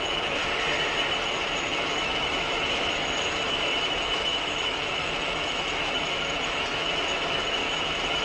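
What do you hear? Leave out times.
Clausing 1500 metal lathe running steadily at speed during a facing cut: a constant busy mechanical gear noise with a steady high whine on top.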